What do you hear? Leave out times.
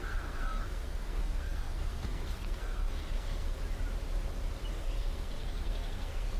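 Crows cawing repeatedly in short bursts over a low steady rumble.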